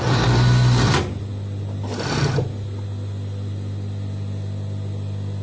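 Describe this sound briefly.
Industrial overlock machine stitching in three short runs.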